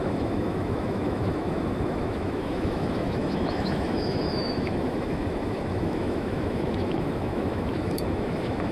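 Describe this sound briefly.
Steady rush of flowing river water.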